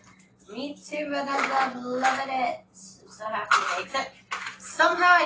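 A woman's voice making drawn-out vocal sounds without clear words, twice, with scattered light clicks and clatter of small hard objects and a steady low hum underneath.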